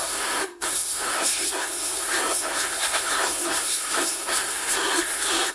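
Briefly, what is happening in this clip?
Compressed-air blow gun blasting dust and chips out of an aluminium vacuum gripper profile.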